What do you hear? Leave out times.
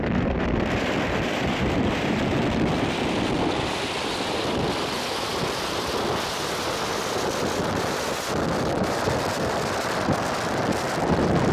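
Heavy, steady wind rushing over the microphone of a phone carried on a moving motorbike at highway speed.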